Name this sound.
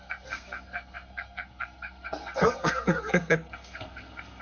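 laughter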